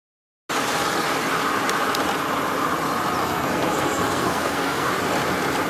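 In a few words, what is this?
car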